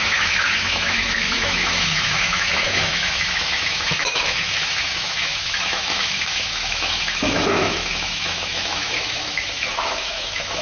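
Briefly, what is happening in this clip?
Hot oil sizzling in a frying pan as chicken pieces and salted pindang fish fry, with occasional clinks of a utensil against the pan.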